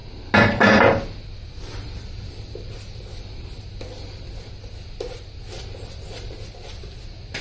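A short, loud voice sound about half a second in, then the faint scratchy strokes of a Feather Popular safety razor with an Astra blade scraping lather and stubble off the cheek.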